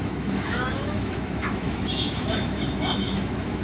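Steady low background hum and rumble, with faint distant voices.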